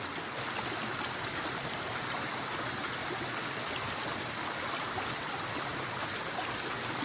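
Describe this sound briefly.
A shallow rocky stream running steadily, water rushing and burbling over stones.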